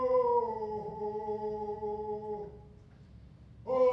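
A single voice chanting a long, steady held note that sinks a little in pitch about a second in and stops a little before three seconds. After a brief pause, a new held note starts just before the end.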